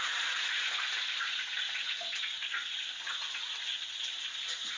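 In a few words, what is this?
frying oil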